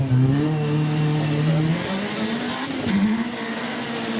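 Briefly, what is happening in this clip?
Škoda Fabia rally car approaching hard on a dirt stage and passing close.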